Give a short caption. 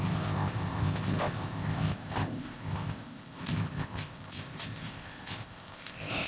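Two Beyblade Burst tops, Cyclops C4 and Twin Noctemus, spinning in a plastic stadium.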